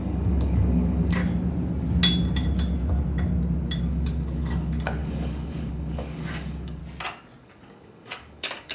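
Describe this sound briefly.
Scattered metal clinks and knocks as a leather flat belt with metal lacing is handled and fitted over a metal lathe's headstock pulley.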